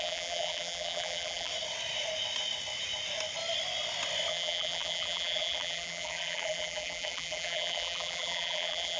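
Battery-powered walking toys whirring and clicking steadily as their small geared motors drive their legs.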